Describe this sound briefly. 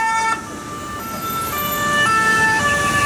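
French police two-tone sirens sounding high and low notes in turn, two of them overlapping at different pitches, over engine and traffic rumble.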